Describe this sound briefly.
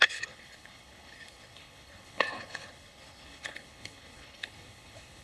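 A few sharp taps and knocks as food and dishes are handled on plastic plates, three of them louder than the rest, over faint insect buzzing.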